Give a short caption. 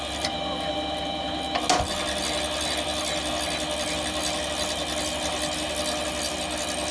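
Chinese mini metal lathe running, the chuck spinning, with a steady whine from its motor and gears.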